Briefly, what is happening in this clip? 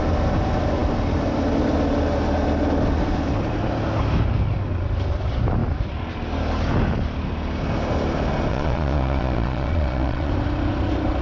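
Motorcycle engine running under way, heard from the rider's onboard camera with wind rushing over it; the engine pitch rises and drops a few times as the rider changes speed.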